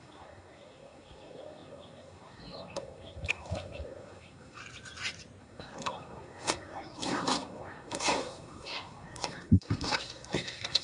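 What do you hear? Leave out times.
Dry palm leaves and kindling sticks being handled and set alight.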